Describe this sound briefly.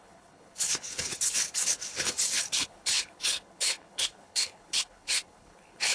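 Arduino-driven wooden Rubik's Cube solving robot at work.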